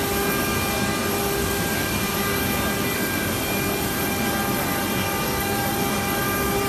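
CNC stone-carving router's spindle cutting into a sandstone slab: a steady machine whine made of several fixed tones over a constant rushing noise, with no change in pitch or level.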